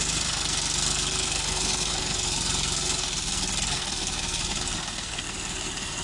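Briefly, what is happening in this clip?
John Deere 5050 D tractor's three-cylinder diesel engine working under load as it drags a loaded trolley through wet paddy-field mud.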